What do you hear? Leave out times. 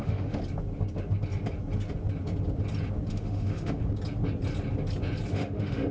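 A rear-car handcart carrying a camera obscura box rolling along an asphalt road: a steady rumble of the wheels with constant rattling and clicking from the cart and box.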